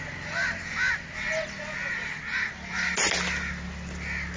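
Crows cawing repeatedly. About three seconds in, one sharp crack of an air rifle shot, the loudest sound, followed at once by a smaller snap.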